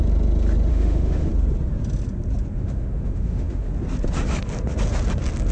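Small white van's engine idling close by, a steady low rumble. Some rustling and knocking noises come near the end.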